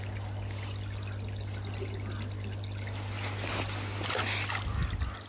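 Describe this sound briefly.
Pond water trickling and bubbling where aeration stirs the surface, over a steady low hum.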